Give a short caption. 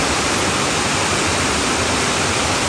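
Heavy rain falling on a tin roof: a dense, steady hiss with no let-up.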